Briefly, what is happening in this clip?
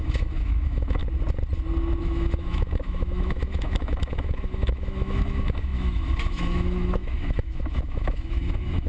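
A small car's engine heard from inside the cabin during hard driving on a dirt track, its revs rising and falling with the gear changes, over a heavy rumble and frequent knocks from the rough ground.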